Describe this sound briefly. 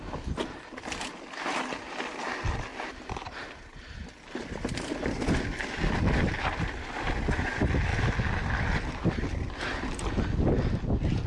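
Mountain bike riding over sandstone slickrock and a dirt trail: tyre noise and frequent rattles and knocks as the bike goes over bumps. A heavy, uneven low rumble of wind on the microphone runs underneath.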